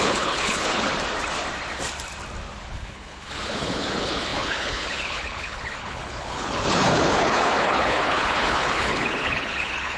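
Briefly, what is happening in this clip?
Small sea waves breaking and washing up a shingle beach.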